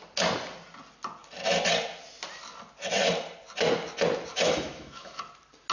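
Hand paring with a sharp woodworking chisel pushed through wood: a series of short slicing strokes, each a brief scraping swish with a sharp start, about seven of them, three in quick succession in the middle.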